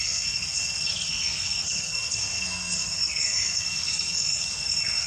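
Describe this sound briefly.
Steady high-pitched drone of insects in vegetation.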